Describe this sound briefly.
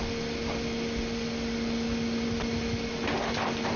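Scattered knocks, scrapes and rustles of a protective slip sheet being slid in between the two rows of a finned condenser coil, over a steady machine hum.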